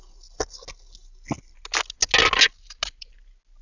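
Thin plastic protective bag crinkling and rustling in short, uneven bursts as it is pulled and handled, the loudest stretch about halfway through.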